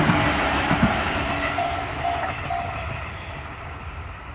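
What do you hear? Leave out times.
Tobu 10000-series electric commuter train passing over a level crossing, its wheels clattering over the rail joints.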